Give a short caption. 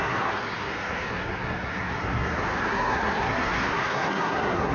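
Road traffic.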